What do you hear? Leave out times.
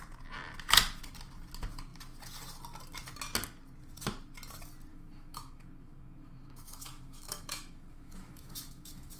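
Trading-card packaging being handled at a counter: a cardboard box and plastic card holders picked up, set down and rustled, giving scattered clicks and scrapes.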